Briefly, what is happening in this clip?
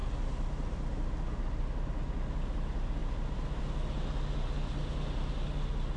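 Heavy diesel truck engine running steadily at idle, a deep even hum heard from inside the cab.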